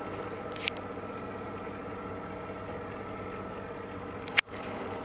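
Boat engine running with a steady hum. A light click about half a second in, and a sharp pop near the end after which the sound cuts out for an instant.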